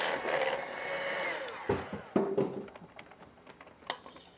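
Electric hand mixer running in batter in a stainless steel bowl for about two seconds, then switched off so its whine falls away. A few knocks follow, then faint clicks.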